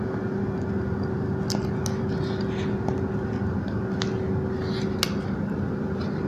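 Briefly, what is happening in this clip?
Light, scattered clicks and taps of a small tool and fingers working on a tablet's circuit board and ribbon-cable connectors, over a steady background hum.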